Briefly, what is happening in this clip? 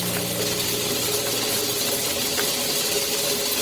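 Water at a rolling boil bubbling around a wire strainer of cockles being blanched, over a steady mechanical hum.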